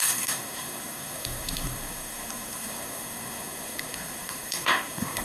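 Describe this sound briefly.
Small side cutters snipping into the metal casing at the top of a 9-volt alkaline battery to cut it off.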